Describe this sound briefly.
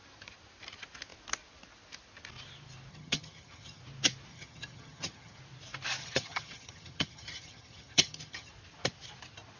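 Hoe chopping into dry, pebbly soil.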